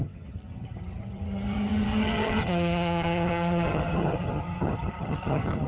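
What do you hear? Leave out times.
Rally car passing at speed on a tarmac road.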